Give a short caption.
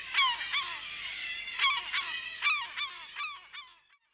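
A flock of birds calling over and over, many short loud calls overlapping.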